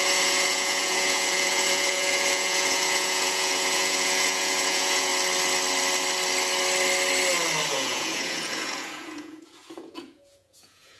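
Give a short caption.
Sujata mixer grinder with a steel jar grinding a dry mix of rice and coarse flour. The motor spins up with a rising whine, runs at a steady high whine.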